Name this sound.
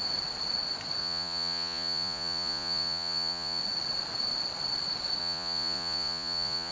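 insects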